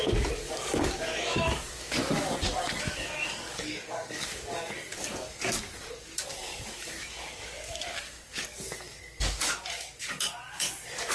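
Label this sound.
footsteps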